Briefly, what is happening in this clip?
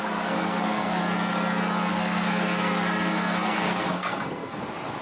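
Harbour sound as a large cruise ship pulls away from the quay: wind and moving water.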